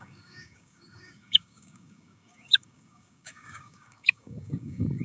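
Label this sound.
rooster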